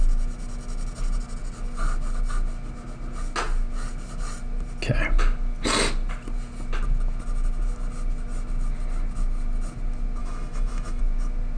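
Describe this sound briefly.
Graphite pencil shading on sketchpad paper: faint, irregular scratching strokes.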